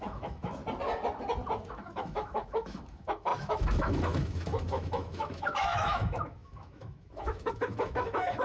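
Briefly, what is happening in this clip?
Domestic chickens clucking, with a rooster crowing.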